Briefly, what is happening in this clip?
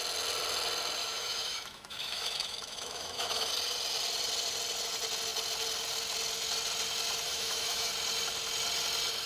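Wood lathe spinning a wooden blank while a hand-held turning chisel cuts into it: a continuous rasping, scraping cut as the wood is turned to a round shape.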